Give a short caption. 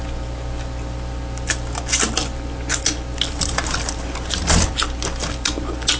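Close-miked eating sounds of smoked chicken being eaten by hand.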